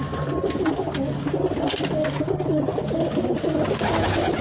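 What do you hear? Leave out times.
A loft full of domestic flying pigeons cooing together: many low, overlapping coos, with a few faint clicks among them.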